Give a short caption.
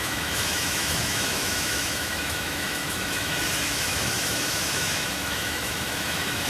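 Steady machinery noise of a bottling-line depalletiser and the plant around it.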